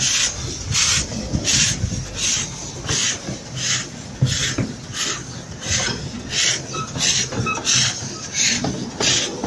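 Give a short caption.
Miniature steam locomotive chuffing.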